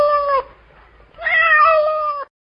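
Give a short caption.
Domestic cat meowing repeatedly.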